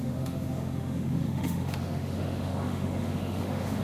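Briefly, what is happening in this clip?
Engine of the miniature railway locomotive Alan Keef No. 54 "Densil" running steadily under load while hauling the train, heard from a passenger carriage, with scattered short clicks from the moving train.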